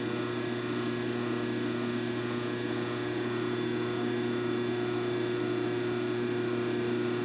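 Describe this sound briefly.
Phase-O-Matic CNC phase converter running with a steady, loud electrical hum.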